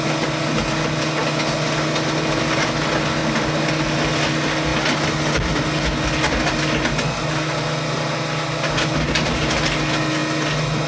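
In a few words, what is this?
heavy equipment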